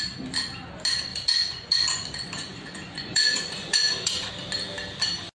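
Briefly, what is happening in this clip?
A teaspoon clinking against the inside of a ceramic mug as sugar, coffee powder and a spoonful of water are beaten into a paste.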